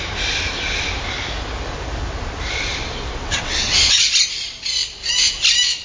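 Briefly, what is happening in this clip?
Parakeets squawking.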